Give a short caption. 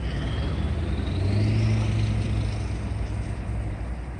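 2017 Corvette Grand Sport's 6.2-litre V8 idling steadily while its power convertible top folds down.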